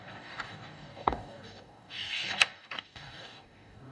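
Fabriano A5 hardcover sketchbook being opened and a page turned by hand: a sharp tap about a second in, then a brief papery swish that ends in a crisp slap of the page a little past halfway, with a couple of lighter ticks after it.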